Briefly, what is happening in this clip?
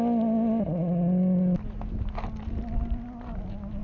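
Ford Fiesta RRC rally car's turbocharged four-cylinder engine running hard on a gravel stage.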